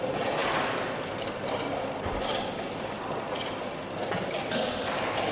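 Steady room noise with a single sharp click about four seconds in.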